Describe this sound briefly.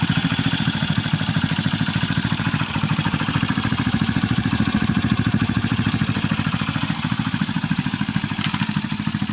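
Honda CD90 single-cylinder four-stroke engine, bored up to 105cc, idling steadily through a Beet Industry aftermarket silencer with an even, rapid exhaust pulse.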